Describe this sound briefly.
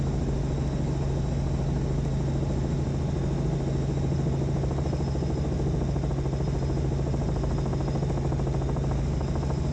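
Helicopter in flight: a loud, steady drone with a strong deep hum and a faint high whine above it.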